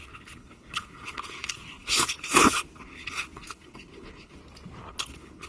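A mouthful of stir-fried noodles being bitten and chewed close to the microphone: a run of short wet clicks and smacks, with a louder burst about two seconds in.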